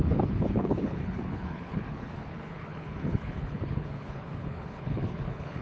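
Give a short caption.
John Deere 6215R tractor's six-cylinder diesel engine running under load as it works a six-furrow reversible plough.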